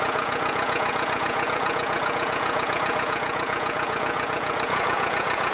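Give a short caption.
Vintage tractor engine idling steadily, an even run of firing pulses.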